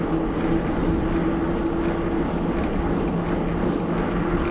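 Steady hum and road noise of a loaded mountain bike rolling along a paved road.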